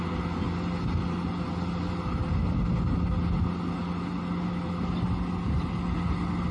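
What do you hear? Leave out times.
Kubota M6040SU tractor's four-cylinder diesel engine running steadily under load as it pulls a disc plow through a muddy paddy, a constant hum, with wind buffeting the microphone at times.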